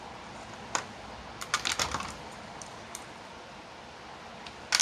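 Small sharp clicks and clacks of tiny hard plastic and metal parts and a screwdriver being handled: one click about a second in, a quick cluster around two seconds, and a louder double click near the end.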